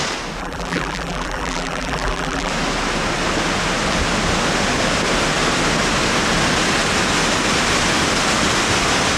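Wind blowing across the microphone: a steady rushing noise with an unsteady low rumble. It dips briefly about half a second in, then grows slowly louder, with one small knock early on.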